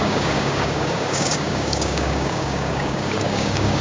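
Fishing boat's engine running steadily with a low hum, under a haze of wind and sea noise.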